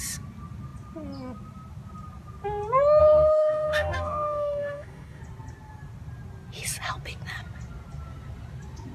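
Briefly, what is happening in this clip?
Dachshund howling.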